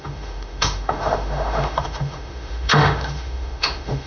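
Ring-pull metal lid of a tin can being pulled open by hand: a sharp click as the tab lifts, a scraping as the lid tears round the rim, then a loud sharp click about three seconds in and a smaller one just after.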